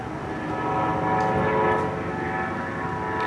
Soundscapes > Urban
Splott - Helicopter Flyby - Cameron Street
fieldrecording, wales, splott